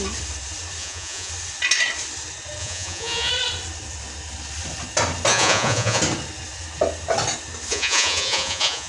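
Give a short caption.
Tea (chai) simmering in a steel saucepan on a gas burner, a steady bubbling hiss, with a spoon stirring and knocking against the pan several times.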